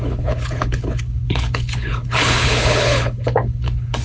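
A paper bill and card being slid into a clear plastic binder pocket, a rustle of about a second past the middle with lighter paper-handling sounds around it. A low steady hum sits underneath.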